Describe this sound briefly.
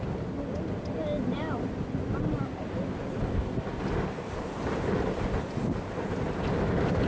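Strong, gusty inflow wind of a supercell buffeting the microphone; the uploader guesses it at 50 to 60 mph.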